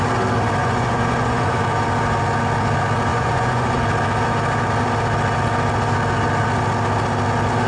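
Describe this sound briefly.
Tractor diesel engine running steadily, its speed stepping up and down several times.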